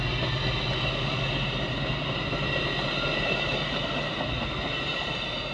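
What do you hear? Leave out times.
Metra EMD F40PH diesel locomotive and its bilevel commuter cars passing on the track.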